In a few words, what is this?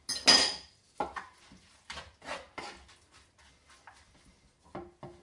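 spoon stirring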